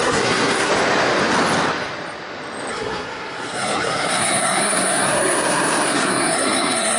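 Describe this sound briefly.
FPV model aircraft's electric motor and propeller whining at high throttle over rushing air, heard from the onboard camera.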